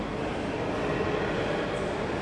Messe Berlin - elevator area
Messe Berlin during Linux Day, hall 7, elevator area